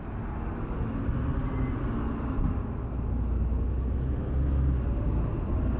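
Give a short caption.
Street traffic.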